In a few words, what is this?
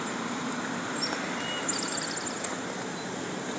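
bird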